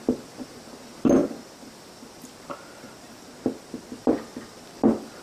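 Metal parts of a grinding arbor clicking and knocking as a key is worked by hand into the keyway of the shaft and pulley: about half a dozen short, sharp knocks, the loudest about a second in, one with a brief ring. The key is hanging up on the pulley's keyway and won't go down.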